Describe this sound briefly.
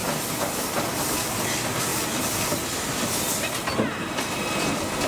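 Steady clattering din of stator-production machinery, dense with small metallic clicks and knocks and a light hiss, with faint short tones now and then.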